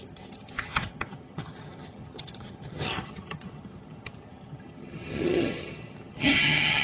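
Small sharp plastic clicks and taps as snap-fit plastic model-kit parts are handled and pressed together. About six and a half seconds in, a sudden loud breathy rush of noise that fades away over about two seconds.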